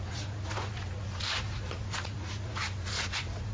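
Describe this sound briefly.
Burning wood crackling inside a clay tandoor oven that is being heated: irregular sharp pops and snaps.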